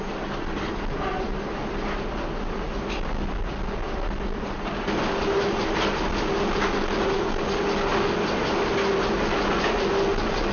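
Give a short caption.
Concrete plant machinery running: a loud, steady mechanical rattle over a motor hum, with scattered clicks.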